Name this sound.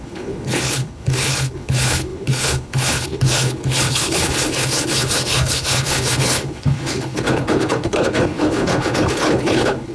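brush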